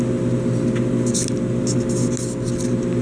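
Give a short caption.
A steady background hum with three brief, faint crackles of plastic binder sleeves being handled.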